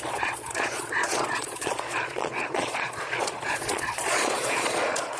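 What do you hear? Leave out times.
Steady crunching footsteps on a gravel road as a three-month-old Labrador retriever puppy walks on a leash with its handler, carrying a long stick in its mouth.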